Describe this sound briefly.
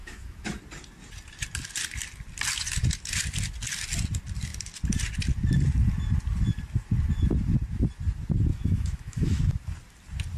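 Metal kebab skewers clinking and clattering as loaded skewers are laid across a charcoal grill, with irregular sharp clicks all through.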